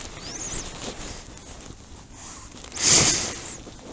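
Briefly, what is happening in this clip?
Close rustling handling noise.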